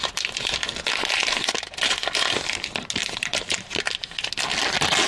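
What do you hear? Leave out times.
Foil wrapper of a Pokémon trading-card booster pack crinkling in the hands as it is handled and opened, a dense irregular crackle of small clicks.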